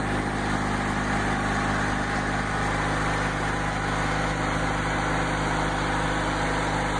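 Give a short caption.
Kohler Magnum MV20S 20 hp opposed-twin engine of a 1994 Craftsman II GT6000 garden tractor, running steadily.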